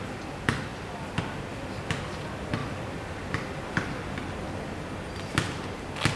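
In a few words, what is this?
level crossing bell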